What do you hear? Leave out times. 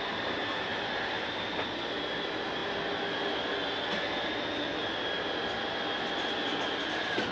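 Electric slide-out motor of a Heartland Torque T333 toy hauler running steadily as the slide room retracts: a high whine over a hum.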